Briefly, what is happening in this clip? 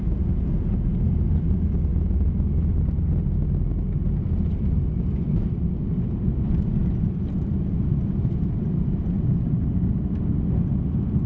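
Airbus A340-600 at takeoff thrust from its four Rolls-Royce Trent 500 engines, heard inside the cabin as a steady low rumble while the takeoff roll ends, the aircraft lifts off and climbs out.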